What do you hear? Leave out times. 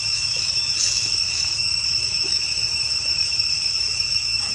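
Insects droning steadily on one unbroken high pitch with a fainter lower pitch beneath it, over a low rumble.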